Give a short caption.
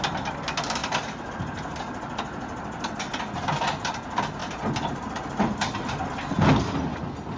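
Crawler bulldozer's diesel engine running steadily as it climbs a trailer ramp, with its steel tracks clanking and several loud metal bangs.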